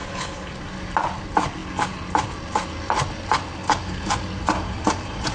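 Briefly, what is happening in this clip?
Kitchen knife chopping soft roasted green pepper on a wooden cutting board.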